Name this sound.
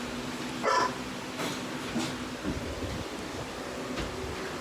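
dog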